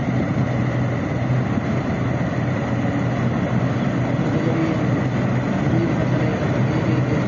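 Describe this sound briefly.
Combine harvester running steadily while cutting ripe rice: the engine and threshing machinery make a loud, even drone with a steady high whine.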